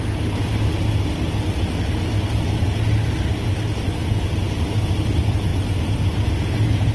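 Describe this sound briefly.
Union Pacific double-stack intermodal cars rolling past on the rails: a steady low rumble of wheels on track.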